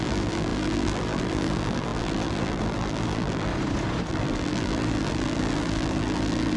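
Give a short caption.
Enduro dirt bike's single-cylinder four-stroke engine running continuously while riding, its note shifting up and down several times.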